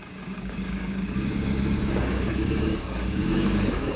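Solid-axle Mahindra Thar's engine revving under load while rock crawling, getting louder over the first three seconds or so.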